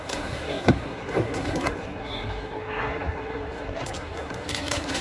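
Cardboard motherboard box being opened and handled, with sharp knocks about a second in and crinkling of the board's anti-static bag near the end, over steady background noise. A brief high tone sounds about three seconds in.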